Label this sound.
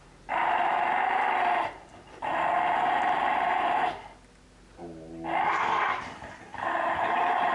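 dog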